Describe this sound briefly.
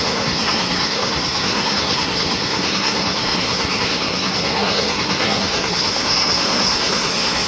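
Stainless steel sugar grinding mill running steadily, belt-driven, grinding granulated sugar fed into its hopper.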